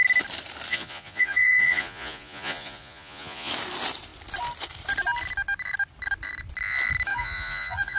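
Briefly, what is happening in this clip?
Metal detector beeping over a buried metal target.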